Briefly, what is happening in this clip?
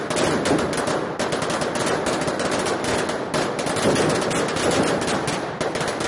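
A long string of firecrackers going off: loud, rapid, continuous bangs with no break.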